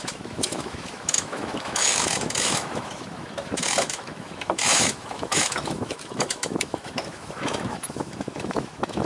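Clicking and rattling of a small sailboat's deck hardware, winch ratchet and blocks, among several louder gusts of wind noise.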